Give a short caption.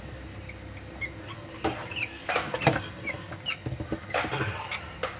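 Baby lovebird chicks giving faint, squeaky peeps, with scattered clicks and scratches of claws and handling on a wooden nest box.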